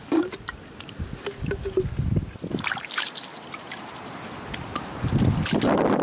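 Water sloshing and trickling, with scattered knocks and clicks and a louder stretch of splashing noise near the end.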